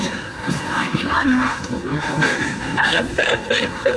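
Hushed whispering voices, with a few short, sharp whispered sounds near the end.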